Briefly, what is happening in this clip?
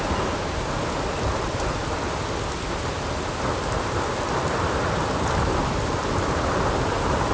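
Heavy rain with rumbling thunder: a loud, steady downpour that starts suddenly.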